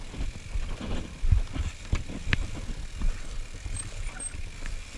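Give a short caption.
Mountain bike riding down a rooty dirt trail: irregular low thuds and rumble as the wheels hit bumps, with sharper clicks and rattles from the bike.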